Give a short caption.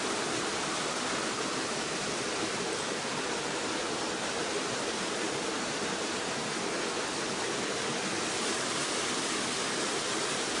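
Steady rush of the Gürleyik waterfall and its stream, growing a little louder.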